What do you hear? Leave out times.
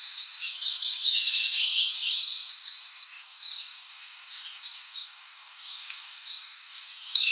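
Songbird singing in three long bouts of fast, high trills and chirps, with quieter chirping in between.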